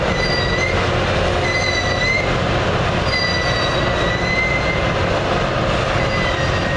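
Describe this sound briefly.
Loram rail grinder train running across a steel truss railroad bridge: a steady rumble and roar.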